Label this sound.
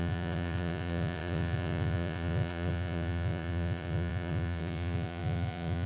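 washing machine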